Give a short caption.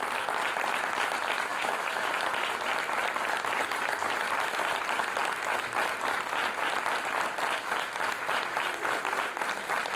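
Audience applauding, a dense, steady stream of hand claps.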